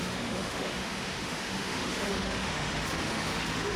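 Ambience of a covered shopping arcade: faint, indistinct voices of shoppers and vendors over a steady low rumble.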